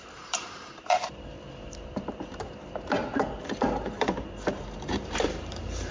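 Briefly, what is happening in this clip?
Sharp clicks and taps of small plastic and metal model parts being handled and fitted together.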